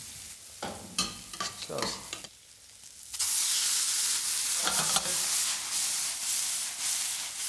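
Boiled leeks going into a hot stainless frying pan with browned pancetta: a few clattering knocks, then a loud sizzle sets in suddenly about halfway through and keeps on as they are stirred.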